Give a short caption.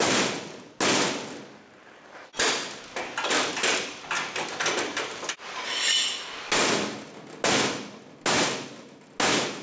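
Hammer striking a heated steel bracket to straighten out a bend.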